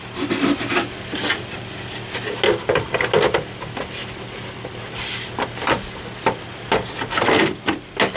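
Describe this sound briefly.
Rear cover of a Dell Optiplex 9020 all-in-one computer being fitted back on by hand: the panel rubs and scrapes against the chassis, with irregular clicks and knocks as it is pressed down into place.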